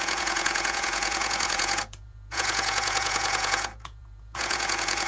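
Lego electric motor whirring as it drives a gear train through a black worm gear, running in three spells with short pauses between.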